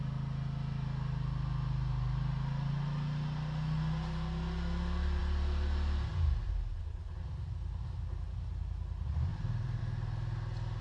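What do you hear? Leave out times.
ATV engine running under load while plowing snow with a front blade, its pitch rising and falling as the throttle changes.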